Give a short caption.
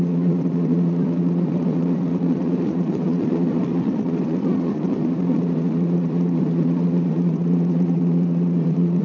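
Steady cabin drone of an Airbus A319 in descent, heard inside the cabin beside the wing: jet engine and airflow noise with a constant low hum.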